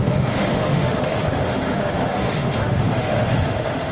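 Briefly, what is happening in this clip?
Motorcycle riding at low speed: its engine running steadily under road and wind noise, picked up by a phone mounted on the bike, with other scooters passing.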